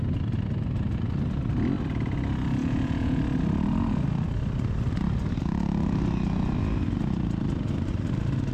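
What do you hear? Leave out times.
Dirt bike engine running hard as the bike is ridden, its pitch rising and falling with the throttle.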